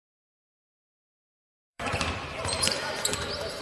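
About two seconds of silence, then the sound of a basketball practice gym in a large hall: a basketball bouncing on the court, with a couple of short high squeaks.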